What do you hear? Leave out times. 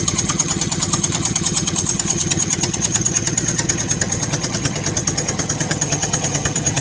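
A 16 HP single-cylinder Peter diesel engine running steadily under load with an even rhythm, belt-driving an irrigation water pump.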